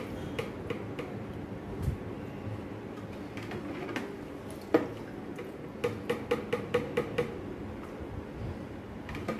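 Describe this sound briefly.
Metal mesh strainer scooping wet meat pieces out of a plastic bucket of water and tipping them into a frying pan: scattered clinks and knocks of metal on plastic and pan.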